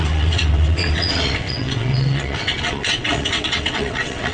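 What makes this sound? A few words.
hand tool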